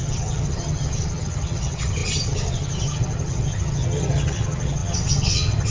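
Insects trilling steadily in a fast, even high-pitched pulse, like crickets. There is a low rumble underneath, with brief rustles about two seconds in and again near the end.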